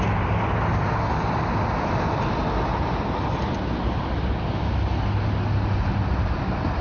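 Steady hum of distant road traffic heard from high up through an open window.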